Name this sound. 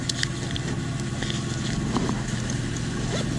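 motorcycle engine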